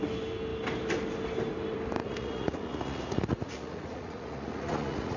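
Toshiba e-STUDIO 2110AC colour copier printing a copy: its motors and paper-feed rollers run with a steady hum and irregular clicks as the sheet is fed through.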